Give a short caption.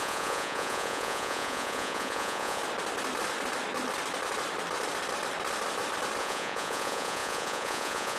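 A long string of large firecrackers going off in a rapid, unbroken crackle of bangs.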